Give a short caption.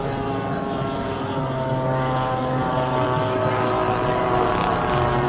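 Engines and propellers of radio-controlled model warbird airplanes droning steadily, the pitch shifting slightly as they fly.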